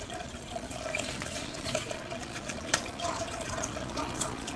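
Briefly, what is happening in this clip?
Oracle cards being handled: scattered light clicks and soft rubbing of the cardstock and fingernails on cards, over a faint steady hum.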